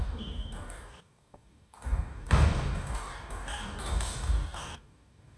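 Table tennis rally: the celluloid-type plastic ball clicking off bats and the table in sharp, separate hits at uneven intervals, with a short lull about one and a half seconds in.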